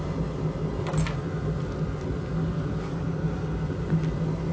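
A steady low machine hum, with a light click about a second in and a few fainter ticks later.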